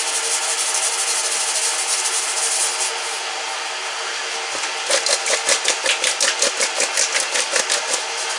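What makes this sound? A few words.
pepper mill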